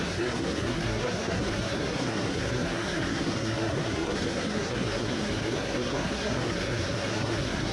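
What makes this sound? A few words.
river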